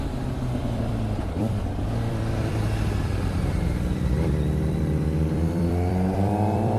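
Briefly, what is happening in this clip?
Kawasaki Z900's inline-four engine heard from the rider's seat at speed.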